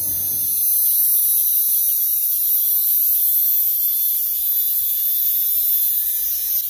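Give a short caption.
Dremel rotary tool spinning a small thin disc against the edge of a metal clock front ring to sand it.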